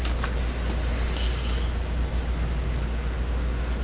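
About half a dozen scattered sharp clicks from a computer mouse and keyboard, over a steady low hum.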